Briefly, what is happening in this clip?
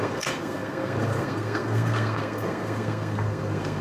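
Chewing and biting of grilled skewered street food (pork barbecue, chicken intestine, chicken feet): irregular sharp mouth clicks and smacks.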